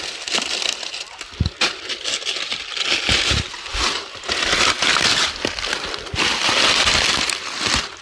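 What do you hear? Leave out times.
Rustling and crinkling of dry leaves and forest undergrowth in uneven bursts, as someone moves and works through the brush, with a few sharp snaps.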